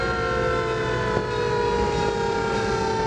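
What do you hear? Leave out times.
Several fire truck sirens sounding at once, their pitches sliding slowly down.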